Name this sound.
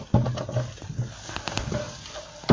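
sheep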